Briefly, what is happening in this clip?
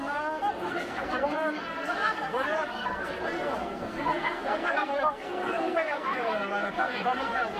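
A large, tightly packed crowd, mostly women and girls, chattering and calling out all at once in a dense, continuous babble of voices.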